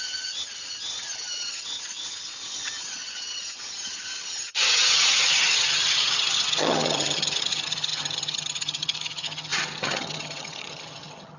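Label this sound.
angle grinder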